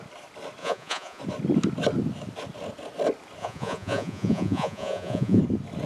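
Dragonfly Arms Kephart knife's 1084 carbon-steel blade shaving feather-stick curls down a walnut stick: a series of short scraping cuts, about one or two a second.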